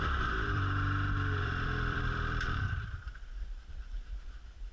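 Ski-Doo Renegade 600 E-TEC two-stroke twin snowmobile engine idling inside an enclosed trailer, then shutting off about three seconds in, with a sharp click just before it stops.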